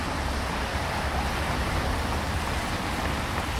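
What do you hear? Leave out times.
Steady downtown street traffic: cars passing over wet, slushy pavement, their tyres hissing in an even wash of noise with a low rumble underneath.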